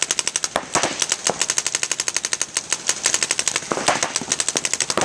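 Paintball markers firing in long rapid strings of sharp pops, about ten or more shots a second, with brief breaks and a few louder single shots among them.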